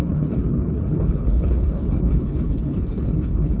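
Steady low rumble of engine and road noise inside a car's cabin while it drives in city traffic.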